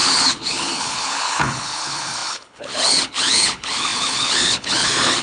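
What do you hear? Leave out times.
Power drill boring into wall tile.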